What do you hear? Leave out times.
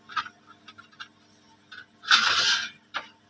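Fingers and fingernails picking and peeling protective film off an engraved logo plate, making small scattered clicks and scratches.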